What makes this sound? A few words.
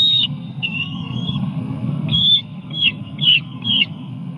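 bald eagle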